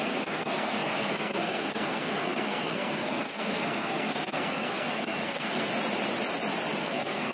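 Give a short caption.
Plastic craft wire strands being handled and pulled through a woven lattice, giving a few soft clicks and rustles over a steady background hiss.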